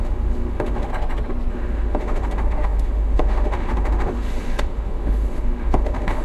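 A round scratcher disc rubbing the latex coating off a lottery scratch-off ticket: continuous scratching with small clicks as the disc's edge catches, over a steady low hum.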